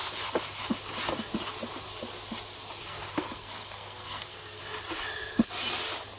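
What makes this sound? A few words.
wiping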